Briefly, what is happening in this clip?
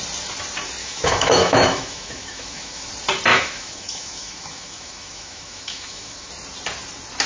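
Kitchen clatter of pots, pans and utensils: a few separate knocks and clinks.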